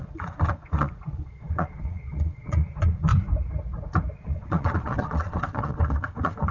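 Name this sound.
boat engine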